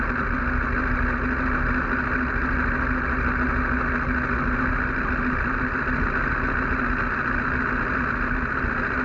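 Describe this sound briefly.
Aprilia RSV4's V4 engine running at a steady, even pace as the motorcycle rolls along, with no revving.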